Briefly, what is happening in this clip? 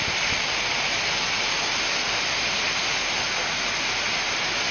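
AA4C AA-360RD touchless car wash spraying high-pressure water and foam over a car with a steady hiss.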